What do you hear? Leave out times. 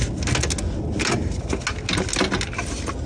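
Irregular metallic clinks and rattles of hand tools and parts being handled in a car's engine bay.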